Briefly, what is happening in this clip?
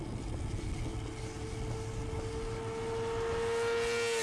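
A motorcycle passing at high speed.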